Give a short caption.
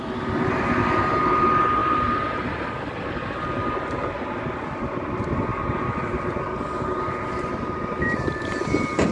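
A standing passenger train hums steadily.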